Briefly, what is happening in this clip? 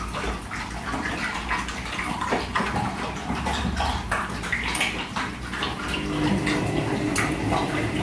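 Three dogs eating from bowls: wet slurping and chewing, with frequent small clicks of teeth, tongues and food against the bowls.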